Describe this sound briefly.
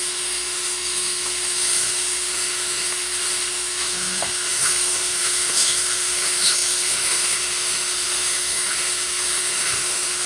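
Chicken drumsticks sizzling steadily as they fry in oil in a stainless steel pot.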